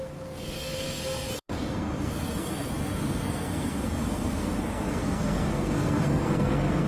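V-set double-deck electric train: a steady hum while it stands at the platform stops abruptly about a second in. Then the rumble and wheel noise of the train moving past builds steadily, with a faint rising whine near the end.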